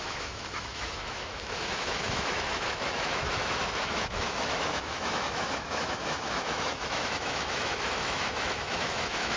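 Small ground firework (a Keller 'Leuchttaler') burning on asphalt with a steady hiss full of fine crackles as it sprays sparks and glows.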